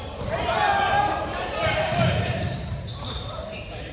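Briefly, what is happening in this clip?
Basketball game in a gym: a basketball bouncing on the hardwood floor amid indistinct voices of players and spectators, echoing in the large hall.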